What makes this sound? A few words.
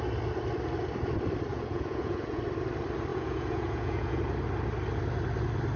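ferry engine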